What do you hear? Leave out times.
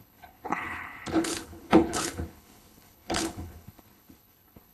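Hand tools working on a motorcycle brake caliper: the caliper is clamped in a steel bench vise and the bolts joining its two halves are tightened with a ratchet. Scattered clicks and metallic knocks come in short clusters with pauses between them.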